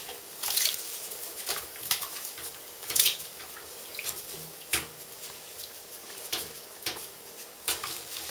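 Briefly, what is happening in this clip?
A ferret scrambling in a nearly drained bathtub and mouthing the metal shower hose: about a dozen short scuffs and knocks at irregular intervals.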